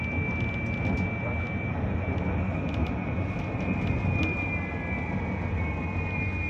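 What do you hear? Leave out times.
Inside a moving GT6N low-floor tram: a steady rolling rumble with a high electric whine from the drive, and a few sharp clicks.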